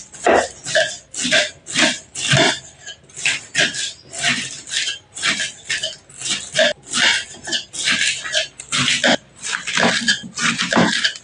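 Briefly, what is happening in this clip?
Kitchen knife shredding a head of cabbage on a cutting board.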